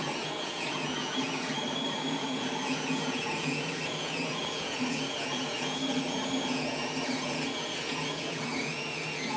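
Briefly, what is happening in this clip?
FDM 3D printer running a print: its stepper motors whine in pitches that keep sliding up and down as the print head moves back and forth, over a steady hum.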